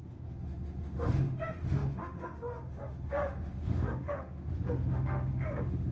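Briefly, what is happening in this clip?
A dog barking repeatedly, in short sharp yips, over a Ford pickup's engine idling steadily.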